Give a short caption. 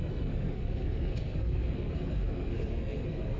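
Steady low cockpit rumble of an Airbus A320 rolling out on the runway just after touchdown, easing slightly as the aircraft slows.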